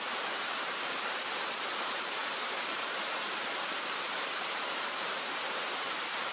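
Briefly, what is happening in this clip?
Steady rainfall from a nature-sounds rain recording: an even, unbroken hiss of falling rain.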